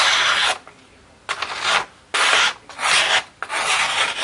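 Sitivien ST127 folding knife's blade slicing through a sheet of paper in a sharpness test, about five separate cutting strokes, each a short hissing rasp.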